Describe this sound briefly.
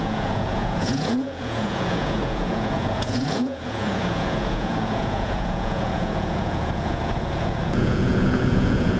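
Riva Aquarama Lamborghini's Lamborghini V12 engines revved in the open engine bay.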